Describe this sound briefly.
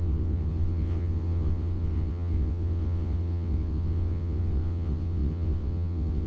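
Cabin noise of a Boeing 777-300ER on its landing rollout: a heavy, steady rumble from the GE90 engines and the wheels on the runway, easing slightly as the jet slows.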